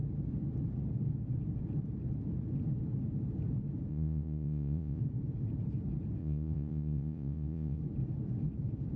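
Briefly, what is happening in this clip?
Cabin noise of an Airbus A330-300 on its takeoff roll: its Rolls-Royce Trent 700 engines at takeoff thrust and the wheels rolling fast on the runway make one steady, loud, deep roar.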